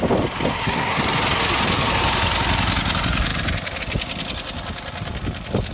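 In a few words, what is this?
car engine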